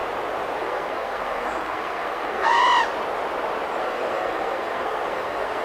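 A bird gives one short, clear arching call with rich overtones about three seconds in, over a steady hiss of outdoor background noise. A few faint, high chirps come here and there.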